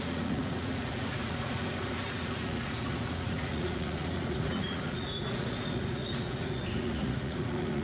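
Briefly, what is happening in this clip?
Large Hitachi 670 LCH demolition excavator's diesel engine running steadily under work, with a constant noisy wash around its hum and a lower tone that comes and goes.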